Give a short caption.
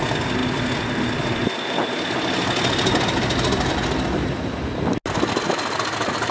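Class 50 diesel locomotive's English Electric 16CSVT V16 engine working, growing steadily louder as it approaches.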